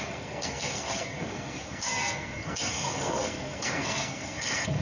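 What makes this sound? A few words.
metal bowl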